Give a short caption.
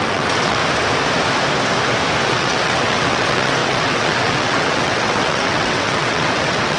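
Heavy rain pouring down: a steady, dense, even hiss.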